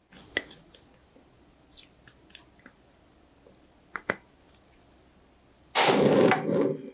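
Light clicks and taps of a glass bowl and silicone spatula as honey is poured and scraped into a nonstick frying pan. About five and a half seconds in, a much louder rushing noise lasts a little over a second.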